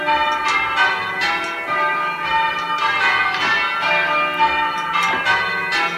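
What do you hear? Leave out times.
Ring of church bells being rung in changes by ringers pulling the ropes below, heard from the ringing chamber. It is a steady, unbroken succession of overlapping bell strokes.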